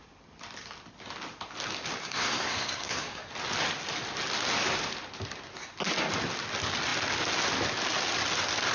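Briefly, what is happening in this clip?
Thin plastic wrapping crinkling and rustling as a cello case is worked out of a large plastic bag, with a few sharp knocks.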